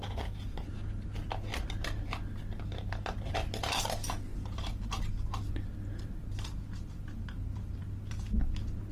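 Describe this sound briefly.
Irregular small clicks, taps and scrapes of a 3D-printed plastic puzzle box being turned and worked in the hands, its loose pieces knocking and shifting.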